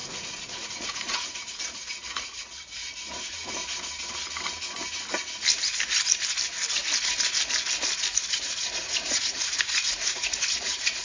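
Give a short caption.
Wet-or-dry sandpaper being rubbed by hand along the aluminium lip of a BBS Style 5 wheel in quick, even back-and-forth strokes: wet sanding of the wheel's lip.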